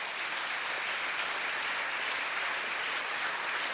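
Audience applauding, loud and steady, with many hands clapping.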